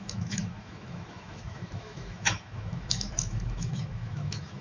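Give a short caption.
Hand squishing and kneading clear slime mixed with glitter and beads: faint, irregular sticky crackles and pops.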